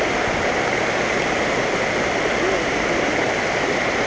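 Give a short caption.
Steady rush of water spilling over a small concrete dam spillway and splashing into the pool below.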